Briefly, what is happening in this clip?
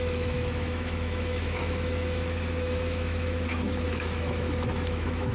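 Komatsu hydraulic excavator working.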